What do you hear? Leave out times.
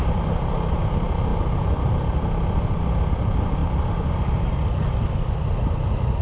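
97cc motorbike engine running steadily while riding, with a constant low rumble.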